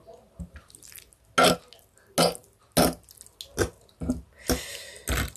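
A run of about six short, sharp throat sounds from a person, a second or less apart, the loudest in the first half, with a breathy hiss shortly before the last one.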